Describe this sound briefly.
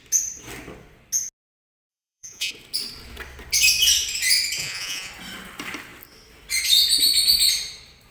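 A colony of lovebirds calling, with shrill chirps and squawks coming in repeated bursts.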